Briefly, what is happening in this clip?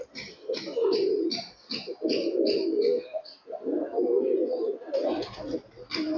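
Domestic pigeons cooing.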